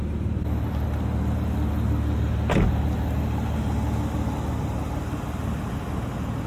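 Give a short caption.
Aston Martin V12 Vantage S's naturally aspirated V12 starting: a few faint clicks and chimes.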